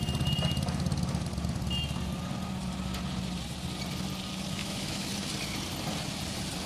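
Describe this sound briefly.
Motor grader's diesel engine running steadily in mixed road traffic.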